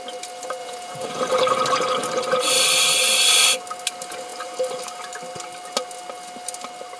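Underwater ambience with a scuba diver's exhaled air bubbles rising, scattered clicks and a faint steady hum. A louder rush of bubbles builds about a second in, topped by a loud hiss lasting about a second.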